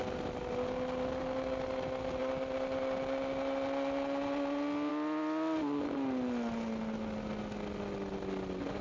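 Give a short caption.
Racing motorcycle engine at high revs heard from an onboard camera, with wind rush.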